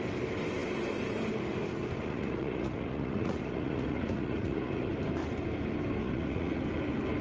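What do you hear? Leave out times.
Powerviolence band playing live, loud and dense: distorted guitar and bass with drums in a steady wall of noise.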